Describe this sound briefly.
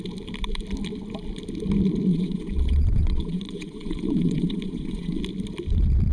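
Muffled underwater water sound picked up by a submerged camera: a low, rumbling wash with a few stronger surges and a faint fine crackle.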